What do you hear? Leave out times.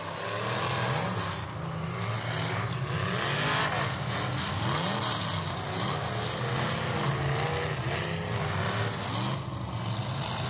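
Several V8 derby cars running hard on a dirt track, their engines revving up and down continuously and overlapping.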